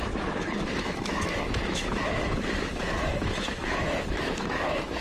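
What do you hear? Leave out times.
Fast downhill mountain-bike descent heard on an action camera: steady wind buffeting the microphone over tyres running on loose dirt and gravel and the bike rattling, with a few sharper knocks from hits on the trail.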